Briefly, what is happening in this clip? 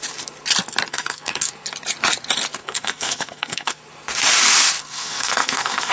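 Packaging being handled by hand.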